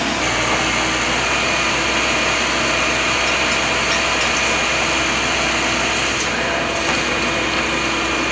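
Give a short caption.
Diesel engine of a Hyundai H940 backhoe loader running steadily under load while its bucket digs a trench, with two brief knocks.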